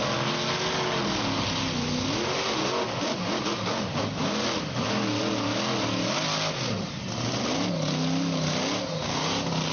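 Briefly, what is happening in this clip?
Monster truck engine revving up and down as the truck drives across the track and onto the dirt.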